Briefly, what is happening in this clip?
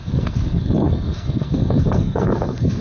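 Irregular footsteps crunching on gravel.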